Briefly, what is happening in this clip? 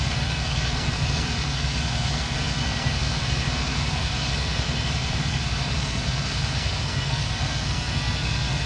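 Daimler-Benz DB 605 inverted V12 engine of a Bf 109G-2 running steadily, heard from inside the cockpit.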